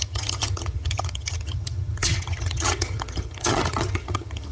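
A 2017 Playoff football card pack wrapper being torn open and crinkled, with two louder rips, one a little over two seconds in and another about a second and a half later.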